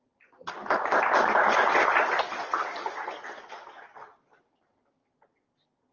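A small roomful of people applauding. It starts suddenly about half a second in and dies away over about three and a half seconds.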